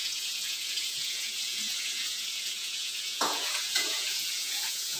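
A steady hiss of tap water running into a plastic bowl and of rendang spice paste frying in a wok, with two brief knocks about three and a half and four seconds in.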